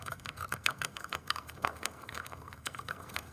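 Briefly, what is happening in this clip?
Fast typing on a GMMK Pro mechanical keyboard with lubed Akko Matcha switches and DSA-profile keycaps: a dense, even run of key clicks.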